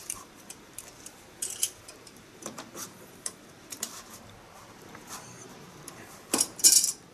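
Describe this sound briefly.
Irregular clicks, rustles and light metallic clinks of hands handling air-conditioner copper refrigerant pipes at the wall pipe hole.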